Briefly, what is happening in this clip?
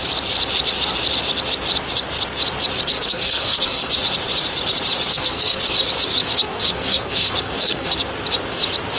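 Barn swallow nestlings begging.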